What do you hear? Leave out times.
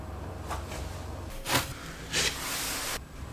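Plywood strips handled on a cutting mat.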